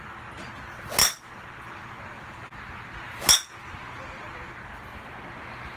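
Two sharp golf club strikes on golf balls, a little over two seconds apart, each with a short metallic ring, over a steady background hiss.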